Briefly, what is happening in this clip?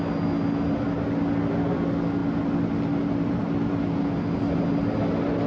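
R42 subway cars on a garbage train rolling slowly along elevated track: a steady rumble of wheels on rail with a constant low hum.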